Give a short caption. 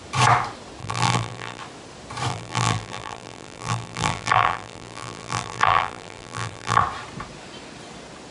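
Kitchen knife chopping onion on a wooden cutting board: sharp, irregular knocks of the blade through the onion onto the board, coming in quick runs with short pauses between.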